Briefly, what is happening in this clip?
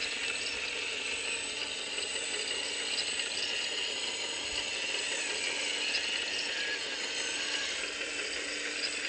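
Hydraulic pump of a Kabolite 336 RC hydraulic excavator running while the excavator works, a steady high-pitched whine with wavering tones under it as the hydraulics take load.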